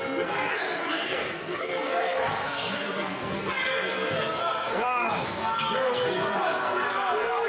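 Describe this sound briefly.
Basketball bouncing on a wooden gym floor as it is dribbled in live play, with players' and onlookers' voices calling out, all echoing in a large gymnasium.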